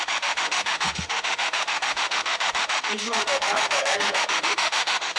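Spirit box radio scanner sweeping through stations: loud static chopped rapidly, about ten times a second, with brief snatches of voice-like radio sound from about three seconds in.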